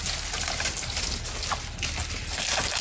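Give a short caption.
African elephant feeding in a thorny acacia tree.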